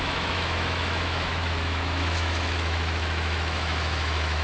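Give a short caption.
Ursus 1201 tractor's six-cylinder diesel engine running steadily.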